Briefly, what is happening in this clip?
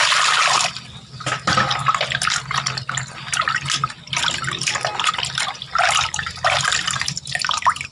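Water sloshing, splashing and dripping as whole fish are rubbed and rinsed by hand in a plastic basin.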